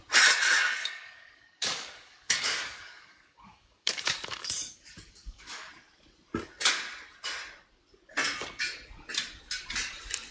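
Steel gate frame being knocked and worked on: a dozen or so irregular metal clanks and bangs, some ringing briefly.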